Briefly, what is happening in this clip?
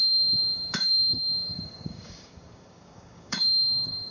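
Hand hammer striking a red-hot one-inch bar on an anvil, drawing it down.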